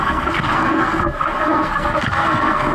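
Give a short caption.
Siemens dishwasher mid wash cycle, heard from inside the tub: a steady rush of water jets spraying and splashing over the dishes and the camera housing.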